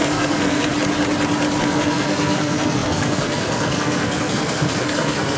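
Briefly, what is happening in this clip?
F.L. Smithe RA/WA envelope folding machine running: a steady, rapid mechanical clatter with a low hum underneath.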